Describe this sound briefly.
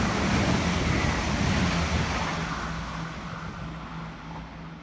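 Diesel passenger train passing through the station at speed.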